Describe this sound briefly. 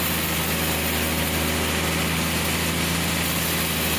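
Sawmill band saw running steadily with a constant low hum and a high hiss.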